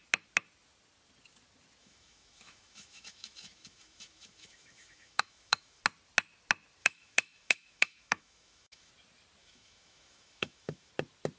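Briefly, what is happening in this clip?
Wooden club knocking bamboo stakes into the ground.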